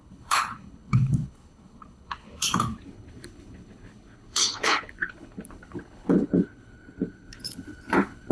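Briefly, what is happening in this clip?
Scattered sharp clicks and knocks, about a dozen at irregular intervals, from a small screwdriver, an mSATA SSD and the case and top cover of a mini PC being handled on a tabletop.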